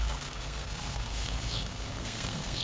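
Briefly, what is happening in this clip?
Steady outdoor background with a low rumble, like wind on the microphone, and four short, high, falling chirps spread through it. No sheep bleat is heard.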